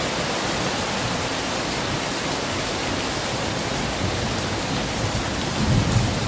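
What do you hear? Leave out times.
Rain falling steadily on trees and broad banana leaves, an even hiss.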